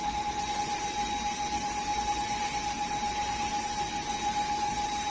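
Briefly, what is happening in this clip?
Four-cavity semi-automatic bottle blowing machine running.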